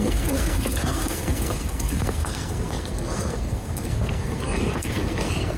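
Footsteps on stone paving, a run of irregular clicking steps over a steady low rumble.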